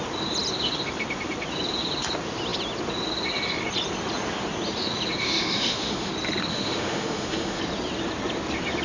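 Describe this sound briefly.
Birds calling in a morning chorus.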